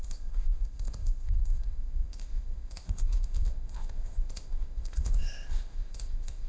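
Typing on a computer keyboard: irregular keystrokes and clicks over a steady low hum.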